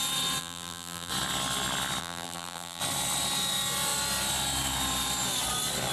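Nitro-fuelled radio-controlled model helicopter in flight: its glow engine and rotor make a steady, loud whine, with the pitch dipping and rising again near the end as it manoeuvres.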